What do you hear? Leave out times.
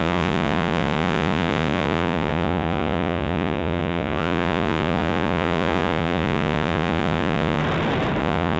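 Radio-controlled Zivko Edge 540 model aerobatic plane in flight, heard from a camera mounted on the plane: a steady rush of propeller and wind noise, with a faint low motor note that wanders in pitch as the throttle changes.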